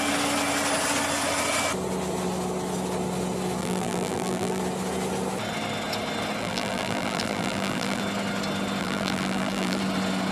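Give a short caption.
Claas Jaguar 850 forage harvester running under load while chopping maize, a steady engine drone holding one pitch.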